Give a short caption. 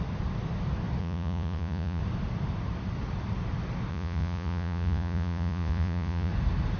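Wind buffeting the microphone: a steady low rumble with a faint hiss above it.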